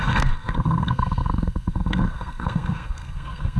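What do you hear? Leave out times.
Wind buffeting the microphone of a camera mounted on a plastic fishing kayak, a steady low rumble, with scattered knocks and light splashes from paddling and gear against the hull.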